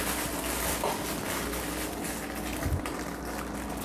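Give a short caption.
Steady hiss and hum of a kitchen, with a few light clinks as a metal pot is handled.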